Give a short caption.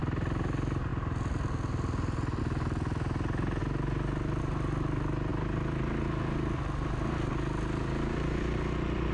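Dirt bike engine running steadily while riding.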